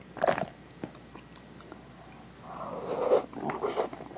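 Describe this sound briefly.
Close-miked chewing of a nori-wrapped rice ball (onigiri).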